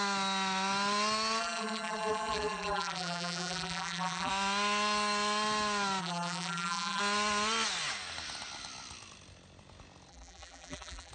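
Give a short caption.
Chainsaw cutting into the trunk of a dead tree, the engine held at high revs under load, its pitch sagging and recovering as it bites.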